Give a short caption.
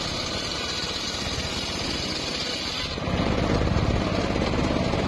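Homemade engine-driven bench circular saw ripping a teak log into planks, the large blade cutting with a loud, steady hiss over the engine.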